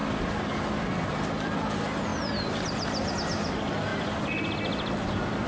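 Steady hubbub of a very large outdoor crowd, many voices blending into one continuous murmur. A few faint high chirps come through around the middle.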